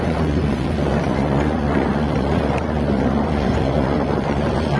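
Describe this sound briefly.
Motorcycle engine running while riding in traffic, its low drone rising and falling in pitch as the throttle changes, with wind rushing over the microphone.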